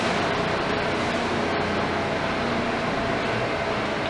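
R160 New York City subway train standing at the platform with its doors shut, its air-conditioning and onboard equipment running as a steady hiss with a faint steady tone.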